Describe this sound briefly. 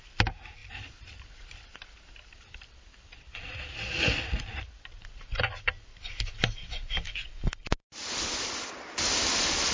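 Small forest creek cascading over rocks.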